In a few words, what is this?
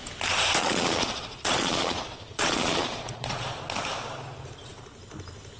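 pistol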